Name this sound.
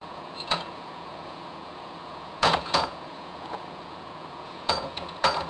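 metal tool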